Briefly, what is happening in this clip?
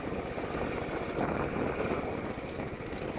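Royal Enfield Classic 500's single-cylinder engine running at low revs, engine braking on a steep dirt descent.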